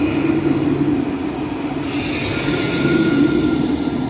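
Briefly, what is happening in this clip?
Tram running on its rails.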